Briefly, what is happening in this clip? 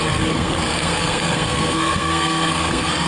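Quadcopter's electric motors and propellers running steadily, heard from the camera on board: an even whine whose pitch wavers slightly as it manoeuvres.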